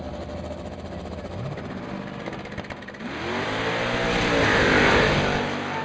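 Two drag racing cars, one a turbocharged Mustang notchback, idle and rev on the start line. About three seconds in they launch, and the engine noise swells to its loudest a couple of seconds later as they accelerate away down the strip, the pitch rising and falling through the gears.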